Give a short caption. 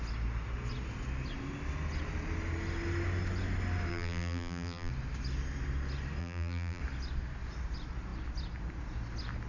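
Outdoor urban park ambience: a steady low traffic rumble.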